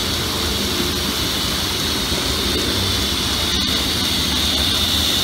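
Z-scale model trains running on a layout: a steady, faint, high whirring hiss from the tiny locomotive motors and wheels on the track, growing a little louder near the end.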